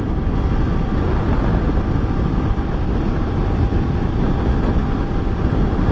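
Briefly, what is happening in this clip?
A 2013 Honda XRE300's single-cylinder engine running steadily at highway cruising speed, about 90 km/h, under a heavy rush of wind and road noise on the camera microphone.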